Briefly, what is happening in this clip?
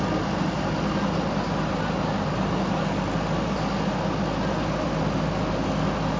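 JCB 3DX backhoe loader's diesel engine running steadily as the machine works its rear backhoe arm.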